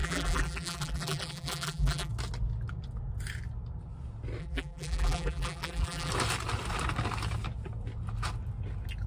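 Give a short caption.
Biting into and chewing a crispy McDonald's hash brown.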